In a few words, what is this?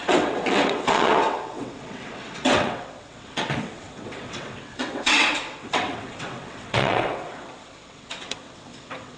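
knock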